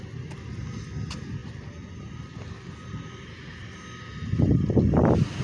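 Low, steady outdoor rumble of street noise, swelling into a louder rush about four and a half seconds in.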